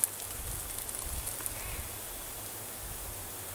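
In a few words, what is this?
rustling leaves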